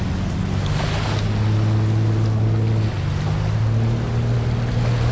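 A boat's engine droning low and steady, its pitch shifting slightly partway through, over wind noise and small waves lapping the shore.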